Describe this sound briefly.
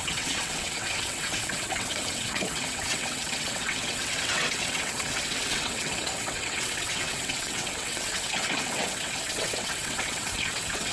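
Hand masonry work: concrete blocks and mortar being set, with scattered light knocks and scrapes, over a steady rush of running water and a thin high steady tone.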